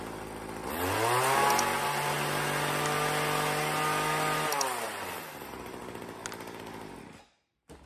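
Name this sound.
hedge trimmer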